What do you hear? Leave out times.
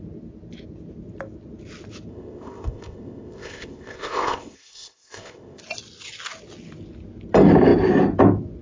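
Blue glitter slime being peeled out of a plastic cat-shaped tray and dropped into a glass bowl of white slime, with a run of sticky crackling sounds and three louder thumps.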